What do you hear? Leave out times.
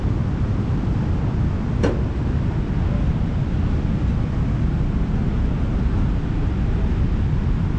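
The Garonne rushing past in high, fast, muddy water: a steady low rush, mixed with wind on the microphone.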